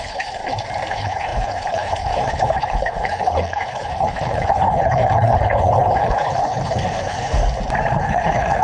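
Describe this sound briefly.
Water gurgling and rushing against an underwater camera housing.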